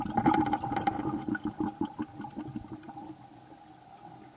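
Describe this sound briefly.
Scuba diver's regulator breathing underwater.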